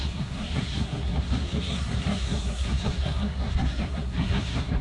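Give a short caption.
Small steam locomotive moving slowly, its exhaust beating steadily over a constant hiss of steam from the open cylinder drain cocks.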